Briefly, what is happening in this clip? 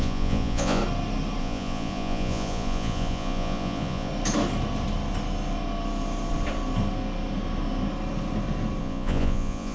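Stadtbahn light-rail car standing at a platform, its onboard equipment giving a steady hum, with several sharp knocks and clunks.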